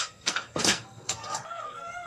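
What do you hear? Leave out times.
A few sharp knocks and clicks.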